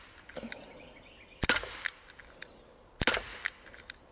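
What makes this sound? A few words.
BB pistol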